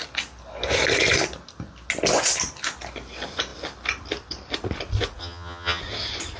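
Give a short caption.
Close-miked eating: chewing and mouth smacks on mouthfuls of bibimbap, with spoon clicks against the bowl.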